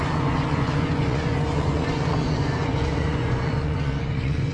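A steady engine drone held at one constant speed, a low hum with a fainter higher tone above it.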